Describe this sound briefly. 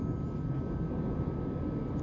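Ride inside an ÖBB Cityjet double-deck electric train under way: a steady rumble of wheels on track.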